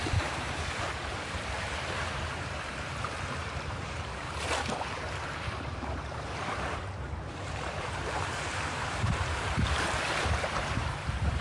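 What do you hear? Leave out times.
Small waves lapping and washing onto a sandy shore.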